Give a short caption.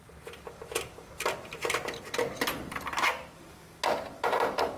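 Irregular small clicks and metallic ticks of mounting bolts and hardware being worked loose by hand from a furnace draft-inducer assembly, some coming in quick clusters.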